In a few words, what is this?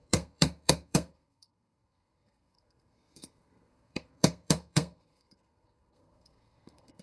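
hammer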